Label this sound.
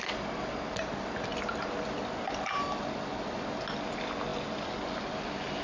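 cola bottle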